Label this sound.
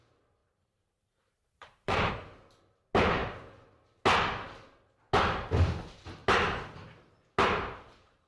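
bangs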